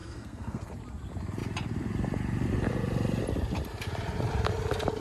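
Steady buzzing drone of a kite hummer (sendaren) on a high-flying kite, dropping away at the start and coming back about two and a half seconds in, over the low rumble of a motorcycle engine.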